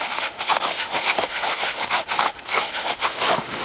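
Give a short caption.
A slotted metal ice skimmer scooping and stirring slush and water in an ice-fishing hole: wet sloshing with dense crackling.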